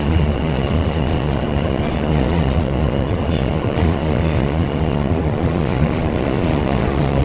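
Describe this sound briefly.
Inside an R160A subway car running between stations: a steady, loud rumble and rattle of the wheels on the track.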